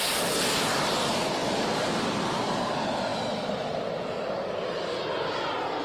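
Kerosene turbine engine of an RC Viper model jet at full power on its takeoff run: a loud jet rush that dulls and fades from about one and a half seconds in as the jet lifts off and climbs away.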